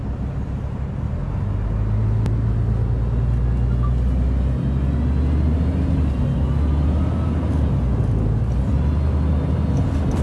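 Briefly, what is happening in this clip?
Cummins ISMe335-30 straight-six diesel engine of a Transbus Trident Enviro 500 double-decker bus idling at a standstill, a steady low rumble.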